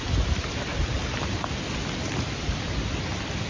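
A steady, even hiss of outdoor noise under the forest canopy, with soft, irregular low thumps of footsteps on the forest floor.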